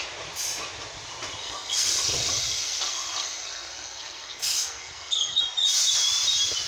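Class 455 electric multiple-unit train running along the platform, its wheels rumbling on the track. High-pitched squealing comes in from the running gear about five seconds in, louder toward the end.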